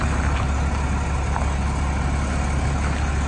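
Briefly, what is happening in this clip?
The Jeep Grand Cherokee's engine idling: a steady low rumble with no change in pitch, under a few faint ticks.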